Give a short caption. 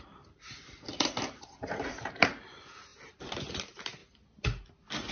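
Small plastic building bricks clicking and tapping as they are handled.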